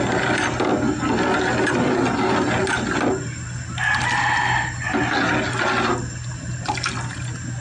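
Metal ladle stirring and scooping a liquid Milo mixture in an aluminium pot, scraping and clinking against the pot with a few sharp knocks. In the middle comes a drawn-out pitched call.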